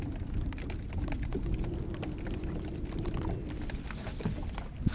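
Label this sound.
cast net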